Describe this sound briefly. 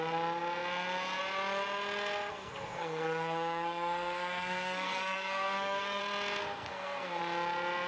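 BMW E60 M5's V10 running on a rolling-road dyno.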